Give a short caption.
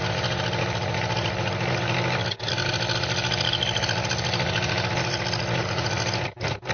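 Scroll saw running steadily, its fine blade cutting through thin, soft wood. The sound cuts out abruptly a few times, for a moment or two each.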